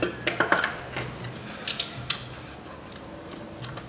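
Hands fitting a metal pipe and rubber hoses under the intake manifold of a Toyota 3S-FE engine: a cluster of light clicks and knocks with brief squeaks about half a second in, then a few more sharp clicks around the middle.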